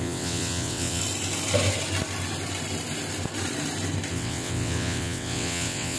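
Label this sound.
frying food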